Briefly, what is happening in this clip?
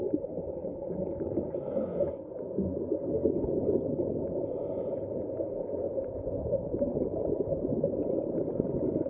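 Underwater sound of scuba breathing: a steady, muffled rumble of exhaled bubbles.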